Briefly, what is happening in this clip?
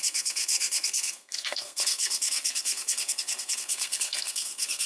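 Grey felt-tip marker scratching on paper in quick back-and-forth colouring strokes, stopping for a moment several times when the pen is lifted.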